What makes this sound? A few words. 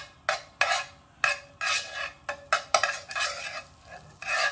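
frying pan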